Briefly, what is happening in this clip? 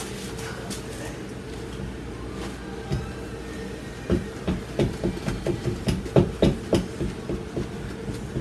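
A rag rubbing over a heavily textured acrylic painting on canvas, wiping away wet paint strips.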